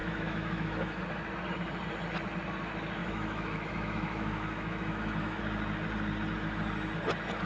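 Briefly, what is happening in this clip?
JCB 3DX backhoe loader's diesel engine running steadily under load as the backhoe arm digs.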